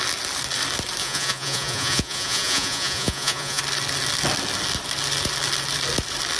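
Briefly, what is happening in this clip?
Stick (SMAW) welding with a 1/8-inch 7018 rod running a vertical-up bead.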